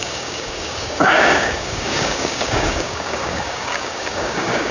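A single loud splash of water in a creek about half a second in, fading within half a second, followed by smaller splashes over the steady run of the stream.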